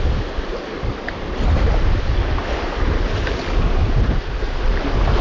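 Wind buffeting the microphone in an uneven low rumble over the steady rush of a shallow, riffling stream; the rumble picks up about one and a half seconds in.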